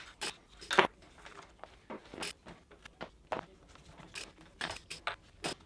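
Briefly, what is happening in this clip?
Irregular metallic clicks and clinks of a hex key and metal parts as a bicycle crank arm is fitted and its pinch bolts are tightened.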